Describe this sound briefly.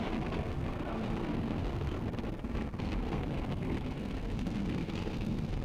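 Steady, loud running noise inside a New York subway F train, an R160 car, moving through the tunnel between stations.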